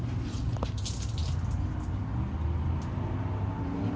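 Water dripping and splashing softly onto a shower pan from a freshly bathed, wet dog, over a steady low hum.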